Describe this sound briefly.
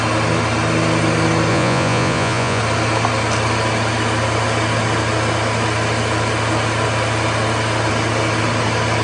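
A steady low hum over an even hiss, unchanging throughout, like a small electric motor or fan running.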